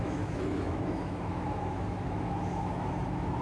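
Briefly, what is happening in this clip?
Inside an MTR Island Line M-Train electric metro car running at speed: a steady rumble of steel wheels on rail under a low traction hum, with occasional clicks from the track.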